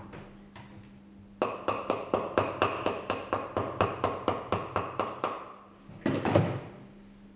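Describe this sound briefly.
Wooden mallet striking a chisel to chip a plaster waste mold off a cast.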